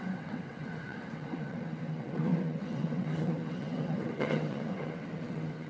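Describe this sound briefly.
Running sound inside a Rinkai Line 70-000 series trailer car, a car with no traction motors, while the train is under way: a steady deep rumble of wheels on rail, broken by about five sharp clacks of wheels passing over rail joints.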